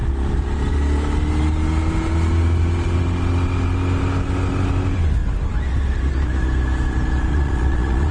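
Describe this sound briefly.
Motorcycle engine running under way on a winding climb.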